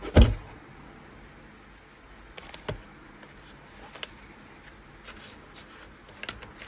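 A rigid cardboard gift box being handled and opened: one loud knock about half a second in, then a few light clicks and taps as the lid comes off and the contents in the tray are touched.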